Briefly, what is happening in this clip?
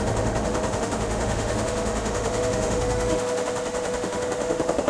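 Bell UH-1 Huey helicopter running in flight, a steady drone with a couple of held tones.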